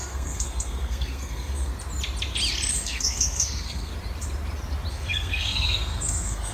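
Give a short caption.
Birds chirping and singing: many short calls and trills, some in quick even runs, over a steady low hum.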